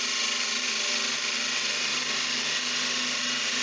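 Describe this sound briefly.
Narrow parting tool cutting a groove into spalted beech spinning on a wood lathe.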